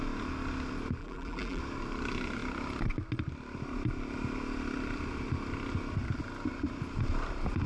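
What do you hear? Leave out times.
Dirt bike engine running as the bike rides a rough, rutted trail, with frequent sharp knocks and rattles from the bumps.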